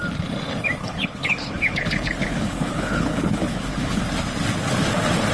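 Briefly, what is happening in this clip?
A Rosomakha Extreme Plus ATV's engine running as it drives through meltwater and slush on a snowy trail.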